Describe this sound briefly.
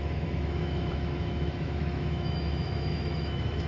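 Tractor engine droning steadily as heard inside the cab.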